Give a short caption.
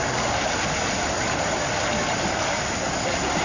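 Steady wash of swim-meet noise: swimmers splashing through butterfly strokes under a spectator crowd's hubbub, with no single sound standing out.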